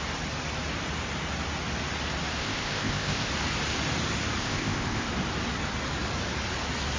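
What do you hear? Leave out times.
Steady hiss of rain with cars driving past on the wet road.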